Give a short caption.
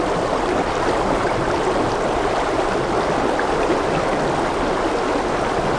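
A mountain stream rushing steadily: an even, unbroken wash of running water.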